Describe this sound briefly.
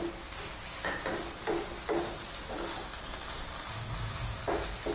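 Fried rice sizzling in a frying pan while a wooden spatula stirs and tosses it, with frequent short scrapes and taps of the spatula against the pan over a steady hiss.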